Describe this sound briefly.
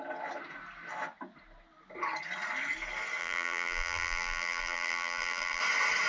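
Water spraying inside a Siemens dishwasher tub.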